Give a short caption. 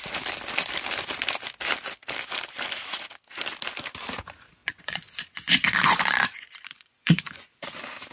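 Thin black plastic mailer bag crinkling and rustling as it is folded and handled.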